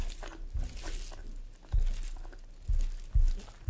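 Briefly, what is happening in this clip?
Close-up eating sounds: a person chewing and biting food.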